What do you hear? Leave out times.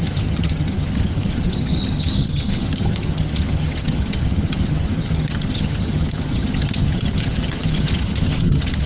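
Rain dripping from the trees in scattered drops, with gusts of wind buffeting the microphone.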